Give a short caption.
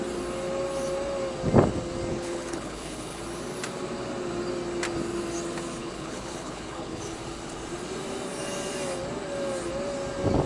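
Compact wheel loader running steadily, heard from inside its cab, with a steady two-note whine from the machine. A few clunks and rattles from the loader as it works.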